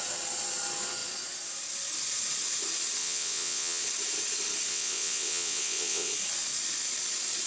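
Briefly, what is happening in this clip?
Steady loud hiss of an air blast nozzle aimed at the cut while a CNC mill turns a part held in its spindle against a fixed lathe tool.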